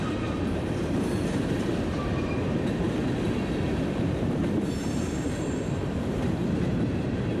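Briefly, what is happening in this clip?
Freight cars of a passing train rolling by close at hand: a steady rumble and clatter of steel wheels over the rail joints. Brief high-pitched wheel squeals come now and then.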